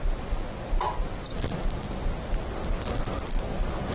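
A single faint click about a second in, over low steady room noise.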